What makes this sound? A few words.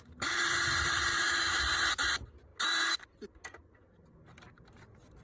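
cordless drill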